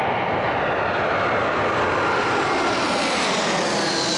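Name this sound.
jet airliner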